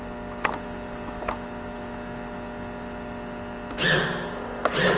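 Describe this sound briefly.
Steady electrical hum from the radio-control Beaver floatplane model.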